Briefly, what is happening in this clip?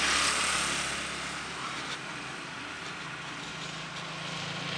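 Motor vehicle running along a road.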